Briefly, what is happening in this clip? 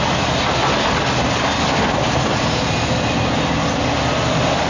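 Liebherr R974B crawler excavator at work: its diesel engine runs steadily under load as the bucket digs into and lifts broken rock, with a few knocks of rock striking the steel bucket.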